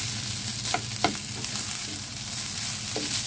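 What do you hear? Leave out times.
Rice being stir-fried in a hot nonstick pan: a steady sizzle, broken by a few sharp taps and scrapes of a slotted spatula against the pan as the rice is turned over.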